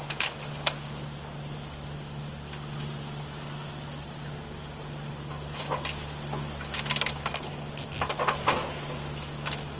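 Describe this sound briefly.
Steady low drone of the boat's engine running under way, with light wind hiss and a few brief clicks and knocks scattered through it.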